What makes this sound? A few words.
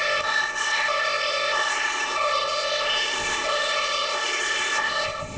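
siren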